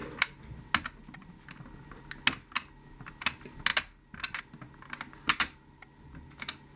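Plastic doors of a Siku toy tram being flipped open and shut by hand: a dozen or so sharp, irregular clicks.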